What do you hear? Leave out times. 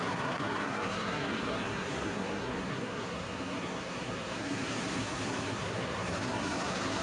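Izuhakone Railway Sunzu Line electric train passing over a level crossing, its wheels clattering over the rail joints.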